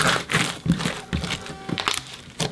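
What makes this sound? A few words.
slime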